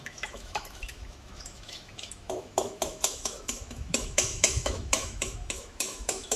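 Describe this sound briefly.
Silicone spatula stirring a yeast and warm-water mixture in an enamel bowl: quick, irregular clicks and light liquid sloshing.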